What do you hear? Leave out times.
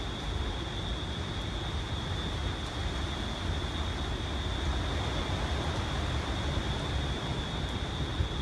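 Hurricane-force wind rushing steadily through trees, with a low rumble of the wind buffeting the microphone and a steady high-pitched tone underneath.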